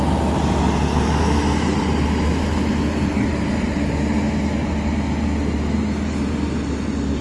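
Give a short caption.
Kubota compact track loader's diesel engine running steadily close by, over the rushing noise of natural gas burning from a ruptured 6-inch line.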